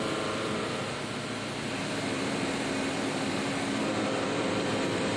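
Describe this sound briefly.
CNC milling machine cutting metal with a Walter BLAXX indexable shoulder milling cutter.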